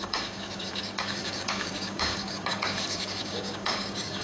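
Chalk writing on a chalkboard: a run of irregular sharp taps and short scratches as the chalk strikes and drags across the board, over a faint steady hum.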